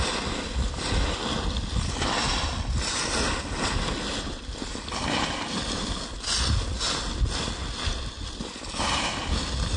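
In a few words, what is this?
plastic sheeting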